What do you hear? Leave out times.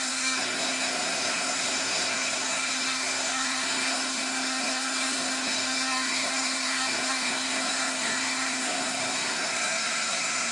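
Handheld craft heat gun blowing steadily with a motor hum as it dries wet stain on a painted card.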